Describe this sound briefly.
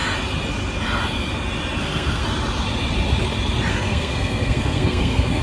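Outdoor street ambience on a phone microphone: a steady low rumble with a faint steady high tone over it, and a few brief faint sounds scattered through.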